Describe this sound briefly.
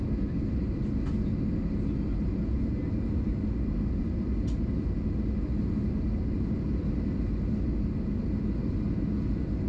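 Steady cabin noise inside an Airbus A320 in flight on its descent: a constant low rumble of engines and airflow with a faint steady whine.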